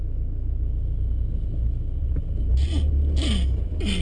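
The 300Tdi four-cylinder turbodiesel of a 1998 Land Rover Discovery 1 running low and steady, heard from inside the cab as it crawls off-road. From about two and a half seconds in come three short scraping swishes, brush rubbing along the bodywork.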